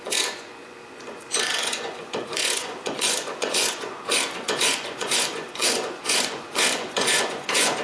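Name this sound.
ratcheting wrench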